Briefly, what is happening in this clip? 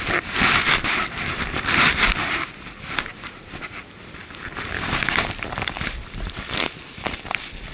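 Skis swishing and scraping through snow in irregular turns.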